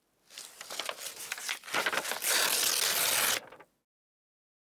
Sound effects > Objects / House appliances
The sound of paper tearing. Recorded using Tascam Portacapture X8. Please write in the comments where you plan to use this sound. I think this sample deserves five stars in the rating ;-)